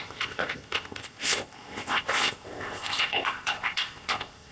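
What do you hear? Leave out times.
A 3/4-inch socket wrench on the loader mast bolts, making irregular metal clicks and clinks as each bolt is checked for tightness. The bolts are found to be tight.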